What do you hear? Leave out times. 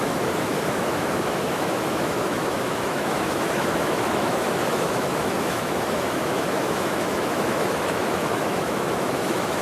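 The Ursul mountain river running: a steady, even rush of water.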